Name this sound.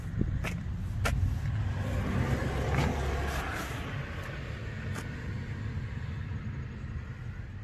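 engine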